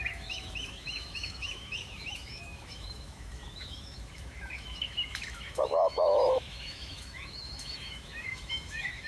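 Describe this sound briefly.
Birds chirping and twittering in quick high runs of notes.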